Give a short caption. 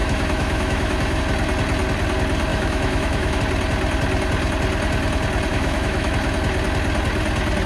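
John Deere 5303 tractor's three-cylinder diesel engine running steadily at low speed.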